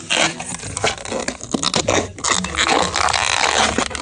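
Paper food packaging crinkling and rustling as it is handled, in irregular stretches with a few sharp clicks.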